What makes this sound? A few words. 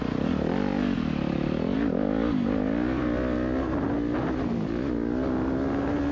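dirt bike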